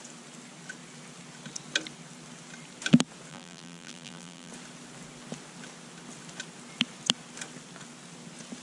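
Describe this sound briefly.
Rainwater dripping and trickling from a downspout into a puddle: scattered, irregular drop ticks over a soft steady hiss.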